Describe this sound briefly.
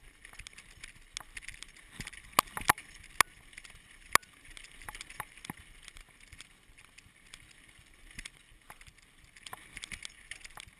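Mountain bike rolling fast over rocky dirt singletrack: knobby tyres crunching on loose gravel under a constant rumble of wind on the microphone, with frequent sharp clacks and rattles from the bike jolting over rocks.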